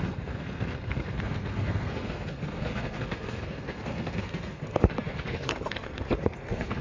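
Steady rushing noise on a handheld camera's microphone while walking, with a few sharp knocks from the camera being handled, about four and a half to six seconds in.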